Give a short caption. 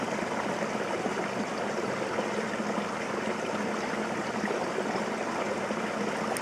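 Steady, even rush of running water, like a small stream.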